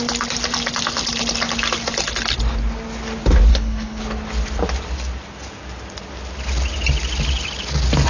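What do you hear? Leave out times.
Small brush scrubbing rusty lighter parts in a tub of liquid rust remover.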